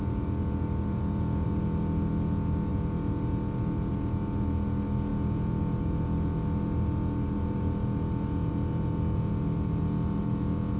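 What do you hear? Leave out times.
Steady cabin noise inside a Boeing 777-200ER in flight: a constant drone of jet engines and airflow with several fixed humming tones, unchanging throughout.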